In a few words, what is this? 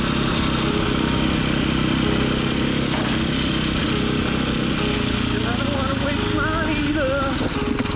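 dirt bike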